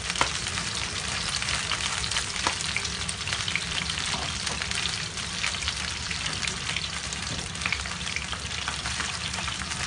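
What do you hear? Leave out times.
Chicken wings and feet pan-frying in oil in a nonstick frying pan: a steady sizzle dotted with crackles and pops, with a spatula turning and scraping the pieces now and then.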